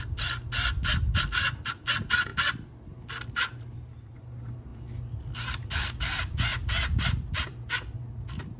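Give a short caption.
Hand screwdriver driving screws through plastic conduit straps into a concrete wall.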